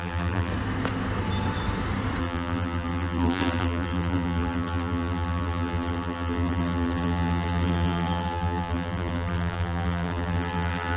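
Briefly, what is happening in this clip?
Steady low engine rumble.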